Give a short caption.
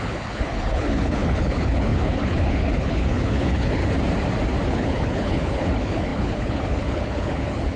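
N700-series Shinkansen bullet train passing at speed over a steel railway bridge.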